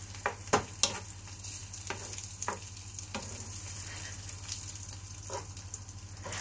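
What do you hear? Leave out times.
Food sizzling in a frying pan as it is stirred with a wooden spatula, which knocks and scrapes against the pan again and again.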